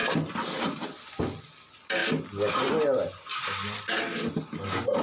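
Food sizzling and being stirred in a large steel cooking pot, with several scrapes and knocks of a utensil against the pot.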